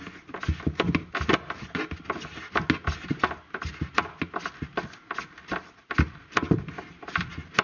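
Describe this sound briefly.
Hand screwdriver driving a long self-tapping screw through a plastic corner bracket into a cabinet panel: a rapid run of creaks and clicks as the bit and screw turn.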